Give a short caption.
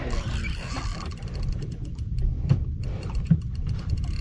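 Fishing boat's engine running with a steady low hum, with a few soft knocks on deck.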